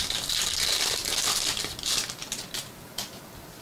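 Shiny foil wrapper of a Panini Prizm football card pack being torn open and crinkled by hand. It is loudest about a second in and dies away after about two seconds.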